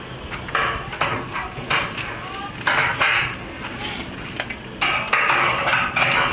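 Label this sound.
metal hooks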